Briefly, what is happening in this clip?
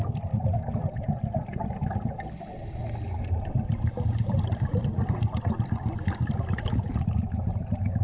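Underwater sound through a camera's housing.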